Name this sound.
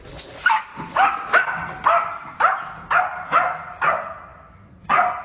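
dog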